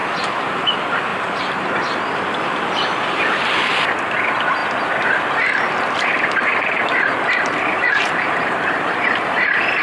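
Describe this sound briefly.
Lakeside ambience.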